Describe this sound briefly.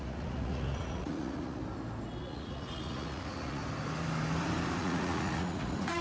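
Busy street traffic with buses driving past close by: a steady rumble of engines and tyres.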